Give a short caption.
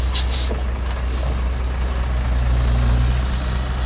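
Heavy diesel machinery, dump truck and excavator engines, running with a steady low rumble.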